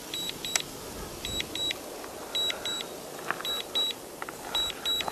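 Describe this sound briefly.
DJI Mini 2 remote controller sounding its return-to-home alert.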